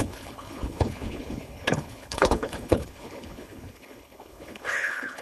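Several sharp knocks and thumps as a landing net and a freshly caught black sea bream are set down and shift on a boat's deck, with a short rush of noise near the end.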